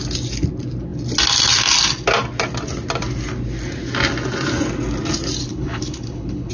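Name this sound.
coins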